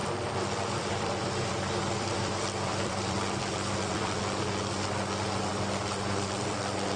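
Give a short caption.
Light helicopter flying close overhead.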